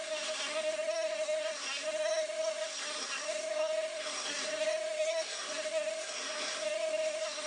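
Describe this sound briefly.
Vacuum cleaner running with a steady high whine over a rushing of air, its hose nozzle drawn over a cat's fur.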